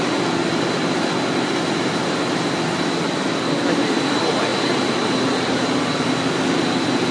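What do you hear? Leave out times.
Steady noise of process machinery running in a chemical plant workshop, with a constant high whine over a low hum.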